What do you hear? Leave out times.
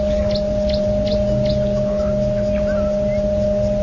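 A steady humming tone, the loudest sound throughout, with birds calling over it.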